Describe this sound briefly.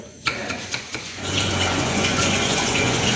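A few sharp chops of a knife through green bell pepper onto a wooden board.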